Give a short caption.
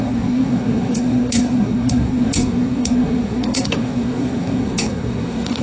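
A steady low hum with about six sharp clicks scattered through it.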